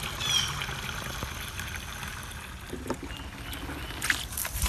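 Garden hose turned up high, water gushing steadily into a plastic pump sprayer jug as the tank fills and the cleaning solution mixes. A few light knocks near the end.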